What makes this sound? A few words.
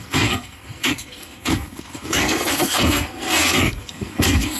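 scuffing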